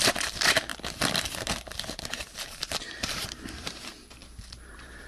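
Wrapper of a 1991 Impel Mega Metal trading card pack crinkling and tearing as it is opened: a quick run of crackles that dies down about four seconds in.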